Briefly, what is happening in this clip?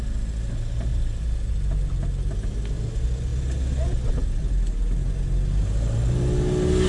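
A 1989 Chevrolet Chevette 1.6 SL's four-cylinder engine, heard from inside the cabin as the car pulls away and drives. It runs low for the first part.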